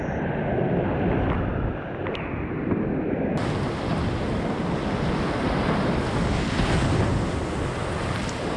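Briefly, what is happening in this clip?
Whitewater rapids rushing steadily around a kayak running down a steep creek.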